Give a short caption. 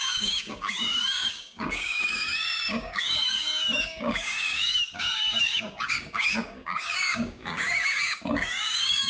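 A piglet squealing, high-pitched and nearly nonstop while it is held upside down and castrated.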